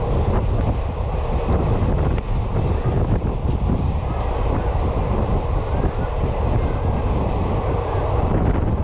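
Express passenger train running, a steady loud rumble of wheels and carriage, with wind buffeting the microphone.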